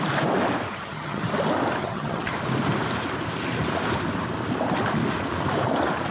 Beach Pokrovka, Obwód mikołajowski, Ukraina - Calm Black Sea - binaural
Black Sea, Pokrovka beach
I am sitting at the seashore, which is calm
Binaural recordins, Olympus LS-100 plus binaural microphones Roland CS-10EM
Suavas Lewy